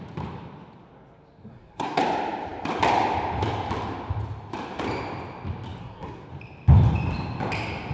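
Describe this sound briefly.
Squash rally.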